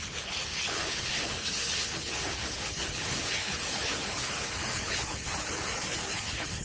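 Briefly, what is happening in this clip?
Pressure-washer jet spraying water against a car's side panels and wheel, a steady hiss of spray.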